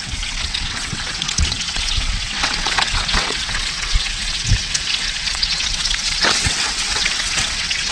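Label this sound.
frying pan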